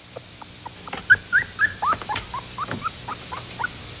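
A young wolf cub whimpering: a run of short, high squeaks, several a second, starting a little under a second in and fading out near the end.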